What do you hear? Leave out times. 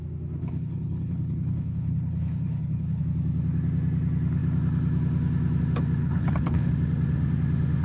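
2019 Mustang GT's 5.0-litre V8, fitted with an aftermarket exhaust, idling steadily soon after a cold start, with no ticks or odd noises.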